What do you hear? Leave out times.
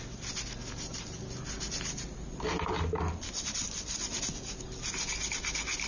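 A small stiff brush scrubbing the white plastic fridge-bulb holder and its small metal parts in soapy water, in several spells of quick scratchy strokes.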